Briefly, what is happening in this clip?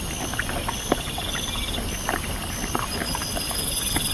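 Many small clicks and rustles of wild boar piglets rooting and feeding on the ground, over steady hiss with faint, evenly pulsing high tones.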